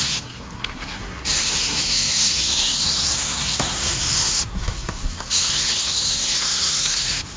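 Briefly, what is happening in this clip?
Aerosol spray paint can hissing in bursts as a graffiti throw-up is painted on a wall.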